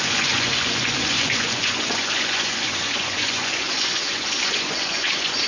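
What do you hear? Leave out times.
Water falling and splashing steadily into a shallow pool, a continuous hiss of spray with a few sharper splashes and drips scattered through it.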